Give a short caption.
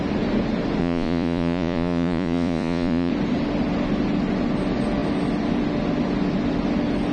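Steady loud drone of ship's machinery in an enclosed ferry vehicle deck.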